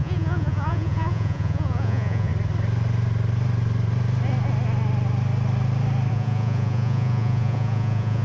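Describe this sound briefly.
Yamaha YZF-R3's parallel-twin engine running steadily at low road speed on gravel.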